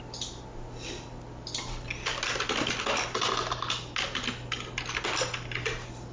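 Typing on a computer keyboard: a few separate clicks, then a quick run of key clicks from about two seconds in, as a short word is typed.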